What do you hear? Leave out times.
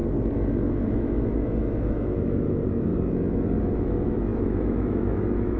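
Honda CRF250 Rally's single-cylinder engine running steadily under way, its pitch rising and falling gently with the throttle, with other motorcycles riding close by.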